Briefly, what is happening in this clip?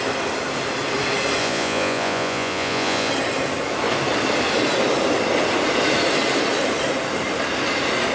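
BNSF intermodal freight train's cars rolling past close by: a steady, loud noise of steel wheels on rail. There are a few sharp clicks and brief high squeals.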